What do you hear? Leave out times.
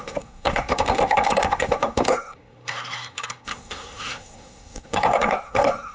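Computer keyboard typing in two quick bursts of keystrokes.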